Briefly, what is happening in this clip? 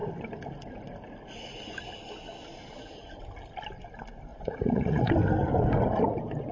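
Scuba diver breathing through a regulator, heard underwater: repeated hissing inhalations alternating with louder bubbling exhalations, over a steady low rush of water.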